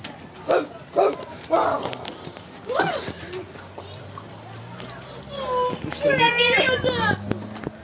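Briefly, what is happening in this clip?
Children's voices calling out in short snatches.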